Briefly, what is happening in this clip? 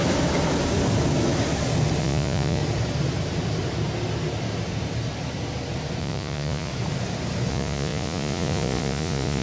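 High-pressure water jets from a Belanger Kondor KL1 touchless car wash blast the car's body and glass during the high-pressure wash cycle.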